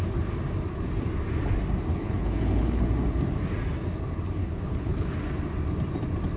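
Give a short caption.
Low rumble of a car's engine and road noise heard inside its cabin in slow town traffic.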